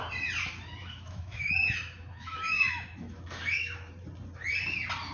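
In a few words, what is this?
parakeet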